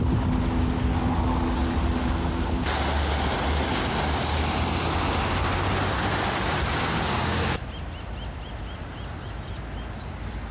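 Traffic on flooded roads: engines idling at first, then about three seconds in a loud, steady rush of water as a van ploughs through deep floodwater. This cuts off suddenly to a quieter wash of water, with a quick run of high chirps near the end.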